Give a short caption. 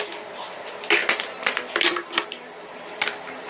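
Plastic Sharpie markers clicking and clacking against each other and a clear plastic pencil box as they are stacked in by hand: a few sharp clicks.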